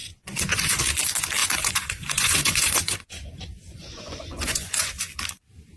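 Fingers handling small paper and plastic packaging: a dense, rapid crackle of crinkling and clicking for about three seconds, then softer rustling with a few sharper clicks near the end, broken by brief silent gaps.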